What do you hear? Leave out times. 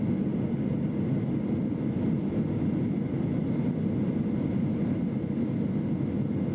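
Steady cabin noise heard from a window seat beside the wing of a Boeing 737-800 in flight: a constant low rush from its CFM56-7B turbofan engines and the airflow, with a faint steady high whine.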